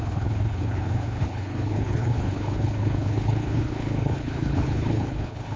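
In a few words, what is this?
motorcycle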